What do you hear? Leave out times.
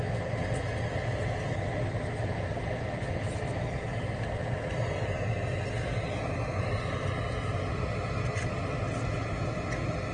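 Steady low rumble and hum of background machinery with a faint hiss above it, unchanging throughout, with a few faint ticks.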